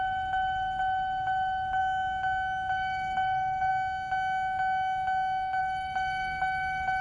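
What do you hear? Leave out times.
Railway level-crossing warning bell ringing on one pitch, struck again and again at an even pace: the signal that a train is approaching and the barriers are closed.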